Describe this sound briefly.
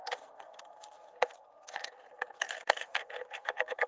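Hand tools working on copper and brass pipe fittings: a string of clicks, scrapes and rattles.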